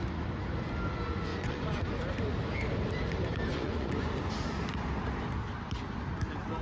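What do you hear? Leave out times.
A basketball bouncing on an outdoor asphalt court: a string of sharp, irregularly spaced thuds over steady open-air background noise.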